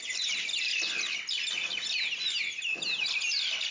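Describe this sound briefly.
Mynas fighting: a loud, continuous chatter of harsh, overlapping calls from several birds at once.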